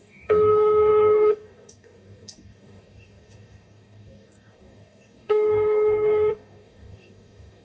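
Mobile phone ringback tone heard through the phone's speaker: two one-second tones about five seconds apart, the outgoing call ringing at the other end before it is answered.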